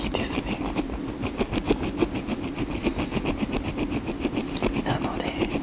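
Bamboo ear pick scratching inside a white wired earbud, heard very close: a quick, dry run of short scraping clicks, several a second.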